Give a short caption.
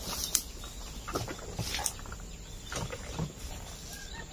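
Outdoor ambience of faint bird chirps over a steady low background.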